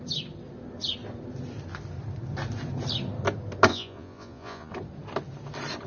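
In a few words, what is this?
impact driver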